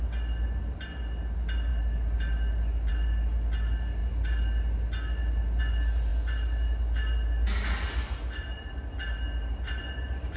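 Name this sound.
locomotive bell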